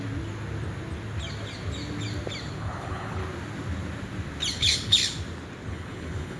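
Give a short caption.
Birds chirping in quick runs of short high notes.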